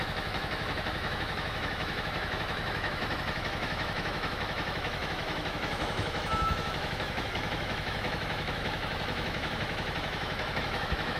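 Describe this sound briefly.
Motorcycle engine running steadily at low revs.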